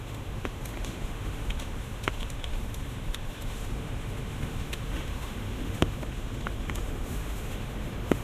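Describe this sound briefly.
Rain falling steadily, with many close, sharp raindrop ticks over a soft hiss.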